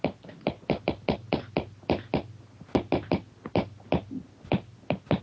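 Stylus tapping and clicking on a tablet's glass screen while handwriting: a string of short, sharp clicks, irregular at about three a second, with a brief pause near the middle.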